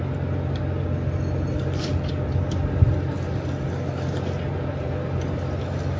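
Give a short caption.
Steady low rumble and hum of dam tailwater, with a few short whirring stretches from spinning fishing reels.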